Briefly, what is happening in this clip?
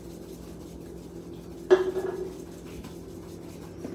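Kitchen utensils and dishes clinking and knocking on the counter in a few scattered strikes.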